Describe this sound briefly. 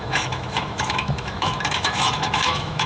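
Metal rails of a barbecue grate add-on clinking and knocking as they are fitted onto the frame of a portable pop-up fire pit.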